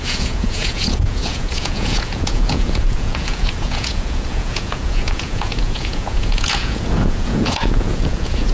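Comic books in plastic bags being handled and flipped through: a steady run of crinkling and rustling from the bags, with about one light bump near the start.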